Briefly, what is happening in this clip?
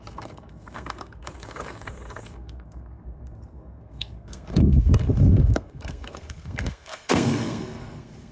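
Marker pen scratching across a plastic mailer bag in quick strokes while the plastic crinkles under the hand.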